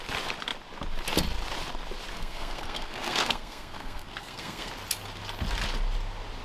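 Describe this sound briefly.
Coleman Swagger 3P tent's nylon fabric rustling and crinkling in repeated swishes as it is unpacked and spread out, with a few thumps of the tent poles knocking on the wooden deck.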